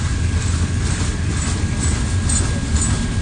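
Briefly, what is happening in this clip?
Freight train cars (tank cars and covered hoppers) rolling past.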